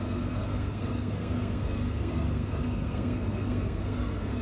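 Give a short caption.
Steady low machine hum with a faint wavering tone above it.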